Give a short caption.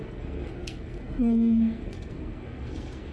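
A fabric roman blind being raised by hand, rustling and scraping.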